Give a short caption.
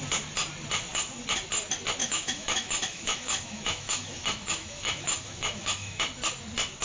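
Hand hammer striking a red-hot steel cleaver blade on a post anvil: hot forging.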